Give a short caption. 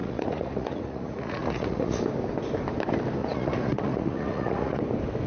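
Fireworks and firecrackers going off all around, many overlapping bangs and pops in quick succession over a steady rumble.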